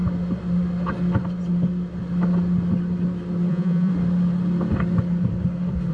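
A powerboat engine running at a steady idle, with scattered knocks and clatter from the crew clambering through the cockpit's roof hatch.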